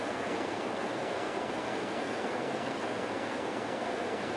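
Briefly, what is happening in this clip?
Muddy floodwater rushing downstream and pouring over a dam into churning water below, a steady rush of water with no breaks.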